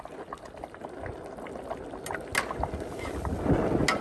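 Wind buffeting the microphone in low gusts, strongest a little before the end, with a few sharp clinks of a metal ladle against the pot and bowl as pieces of fish are lifted out of the stew.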